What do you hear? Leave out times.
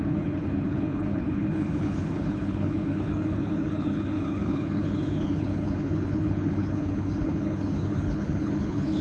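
Steady low hum of regional trains standing and moving slowly through a station, from the electric drive and ventilation units.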